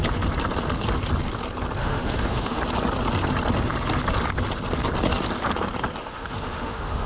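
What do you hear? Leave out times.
A mountain bike rolling along a wide, loose-surfaced track: steady tyre noise, with wind rushing over a helmet-mounted action camera's microphone.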